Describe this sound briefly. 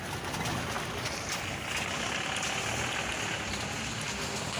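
Outdoor wind noise.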